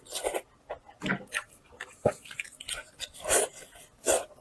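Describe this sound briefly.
Close-miked eating sounds: wet biting, sucking and smacking chewing of saucy food, in irregular bursts with small clicks.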